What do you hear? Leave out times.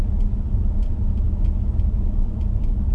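Chevrolet V8 car driving steadily along a gravel road: a continuous low rumble of engine and tyres.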